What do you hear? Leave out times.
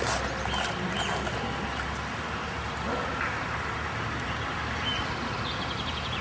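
Small clicks and taps of hands handling fishing tackle and bait.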